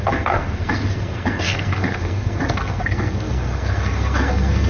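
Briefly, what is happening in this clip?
A utensil stirring lemonade punch with ice cubes in a round glass bowl: faint swishing of liquid and scattered small clinks of ice and utensil against the glass, over a low steady hum.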